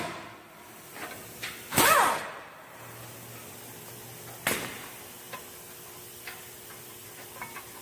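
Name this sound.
impact wrench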